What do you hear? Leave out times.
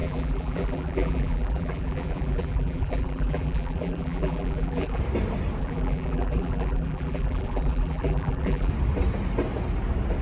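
Freight train of tank cars rolling steadily past a grade crossing: a constant low rumble of steel wheels on rail with scattered clacks over the joints.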